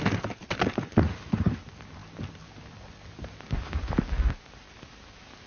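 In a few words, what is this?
horse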